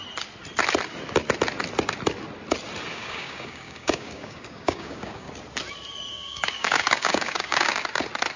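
Fireworks going off: bursts of sharp bangs and crackling, thick clusters about half a second in and again about six and a half seconds in, with single bangs between.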